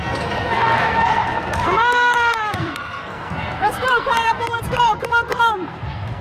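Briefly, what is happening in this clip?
Volleyball rally on an indoor sport court in a large, echoing hall: the ball being struck and hitting the floor, sneakers squeaking, and players calling over a constant background of voices.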